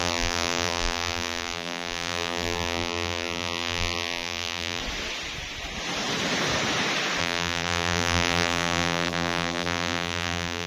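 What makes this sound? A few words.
ocean waves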